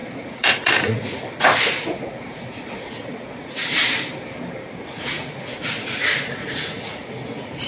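Metal key clinking sharply on a washing machine's glass lid, a quick pair of clinks about half a second in and another about one and a half seconds in, followed by softer handling noises.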